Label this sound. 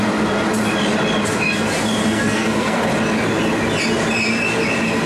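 freight train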